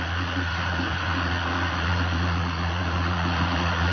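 Steady low hum with an even faint hiss: the background noise of the recording's microphone chain.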